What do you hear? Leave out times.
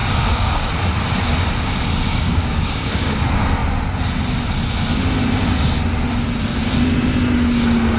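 Inline-four sport motorcycle running at highway speed, heard from the rider's seat: heavy wind rush over a steady engine drone.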